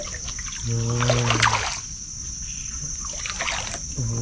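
Water splashing and knocking against a small boat as a hooked fish is brought aboard. A low steady hum sounds twice, about a second in and again near the end.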